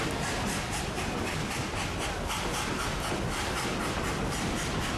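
Ride in an open passenger car behind a narrow-gauge steam locomotive: the exhaust chuffs in an even rhythm of about four beats a second over the low rumble and clatter of the cars on the track.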